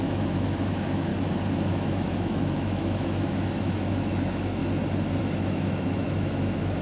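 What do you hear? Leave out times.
A steady low hum with a hiss over it and a thin, faint high whine, unchanging throughout.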